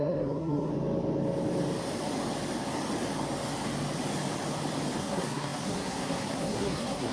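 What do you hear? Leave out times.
Motor boat's engine running with a steady drone, muffled inside the cabin, over the wash of water along the hull.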